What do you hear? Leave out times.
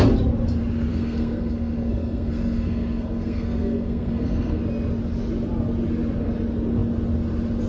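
Schindler 5500 traction elevator car in motion: a steady low hum over a rumble.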